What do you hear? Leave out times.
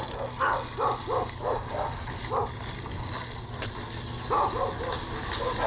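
Dog barking in several quick runs of short, sharp barks.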